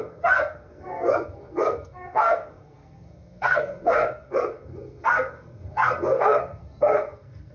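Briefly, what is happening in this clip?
A dog barking over and over in quick runs of short barks.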